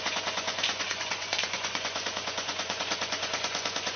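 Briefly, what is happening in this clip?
Small Marklin toy steam donkey engine with a single-acting cylinder running steadily, making a rapid, even beat of exhaust puffs and mechanical clatter over a low steady hum.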